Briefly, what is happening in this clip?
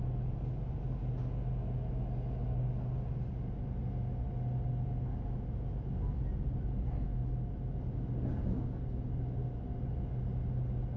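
SRT Red Line electric commuter train running: a steady low rumble and hum, with a faint thin tone that fades in and out.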